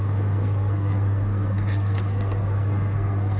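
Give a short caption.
Screwdriver turning the screws of a raw-water impeller pump cover.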